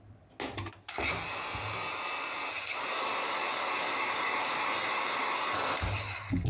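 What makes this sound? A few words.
heat gun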